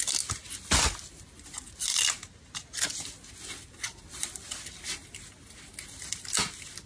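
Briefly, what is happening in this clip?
Dry, papery outer scales of an amaryllis bulb being scraped with a knife and torn away by hand.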